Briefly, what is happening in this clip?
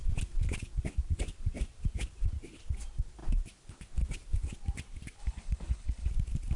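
Hand sounds made right at a stereo microphone: fingers fluttering and hands moving close to the capsules, giving a dense run of soft low thumps mixed with crisp clicks.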